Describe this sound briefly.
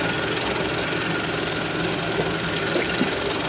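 Boat engine running steadily, an even hum with a constant tone and no change in speed.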